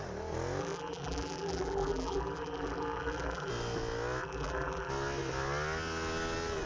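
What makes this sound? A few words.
motorcycle engine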